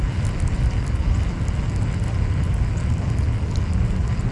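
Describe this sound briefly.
Wind buffeting the microphone outdoors: a steady low rumble with a faint hiss above it.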